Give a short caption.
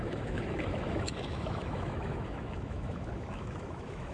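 Shallow river current rushing steadily past close to the microphone, a constant wash of moving water.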